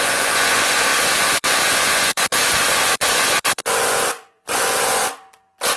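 Hilti SID 2-A12 12-volt impact driver hammering in reverse on a nut torqued to 30 foot-pounds, without breaking it loose. It runs continuously with a few split-second breaks, then about four seconds in changes to short bursts with gaps between.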